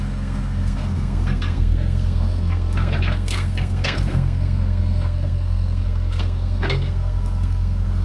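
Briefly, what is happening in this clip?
Kobelco excavator's diesel engine running steadily, with wood cracking and splintering as brush and branches are crushed.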